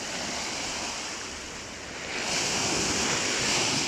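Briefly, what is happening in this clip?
Small waves breaking and washing up over a sandy beach.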